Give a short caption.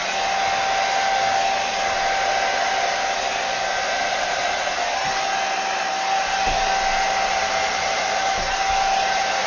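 Remington D3010 hair dryer running on its cool setting, a steady rush of air with a constant whine, blowing wet acrylic paint outward across a canvas.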